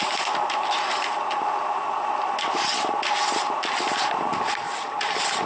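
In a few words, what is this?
cat licking paper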